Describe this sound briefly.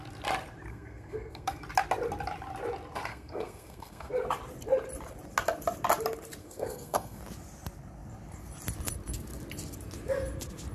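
Beagle giving short, scattered barks and yips while playing with a rubber ball, mixed with sharp clicks on the tile floor.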